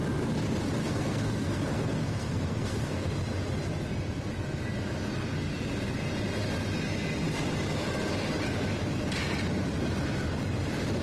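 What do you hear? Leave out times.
Cars of a Norfolk Southern intermodal freight train rolling past: a loud, steady rumble and rattle of steel wheels on rail, with no let-up.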